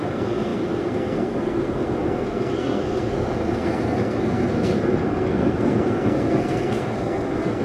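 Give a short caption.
Bedini SG monopole pulse motor built from a ceiling fan, running with a steady, rapid pulsing hum as its magnet wheel turns.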